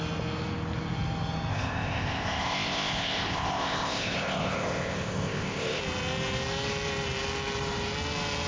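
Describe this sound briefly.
Mantis autogyro in flight, its propeller motor droning steadily.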